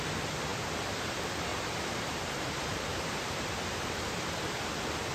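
Steady rush of a small waterfall and stream close by, an even hiss of falling water.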